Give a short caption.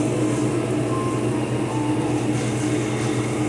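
Steady hum of a kitchen range hood fan running over the stove.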